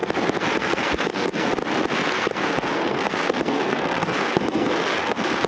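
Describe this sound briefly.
Fireworks display in a dense barrage.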